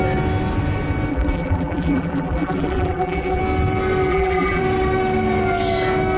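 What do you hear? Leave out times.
Hamburg DT4 U-Bahn train heard from inside the car: a steady rumble of wheels on track under the whine of its electric traction drive.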